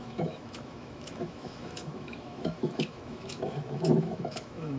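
A person chewing a mouthful of rice and fried pork with the mouth closed, with scattered light clicks, busiest in the second half.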